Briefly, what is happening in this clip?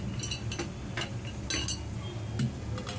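A kitchen knife sawing back and forth through a plastic PVC pipe, giving irregular scraping strokes and clicks as the blade bites into the plastic, over a steady low hum.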